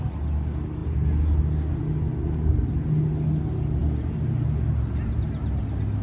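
A motor vehicle's engine running close by, a steady low hum.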